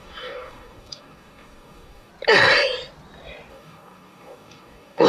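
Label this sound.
breathing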